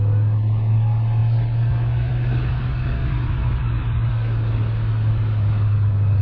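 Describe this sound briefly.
Motorcycle engine running steadily at road speed, a strong low drone under a wash of wind and road noise.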